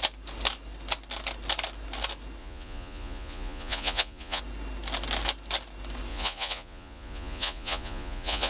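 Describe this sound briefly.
MoYu Weilong 3x3 speedcube being turned fast during a timed solve: rapid bursts of plastic clicking and clacking, with short pauses between the bursts.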